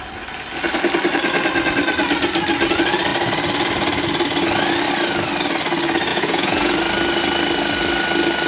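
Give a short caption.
Corded jigsaw cutting through a wooden plank.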